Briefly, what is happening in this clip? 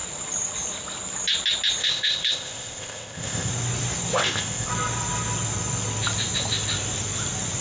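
Insects singing in a steady high buzz.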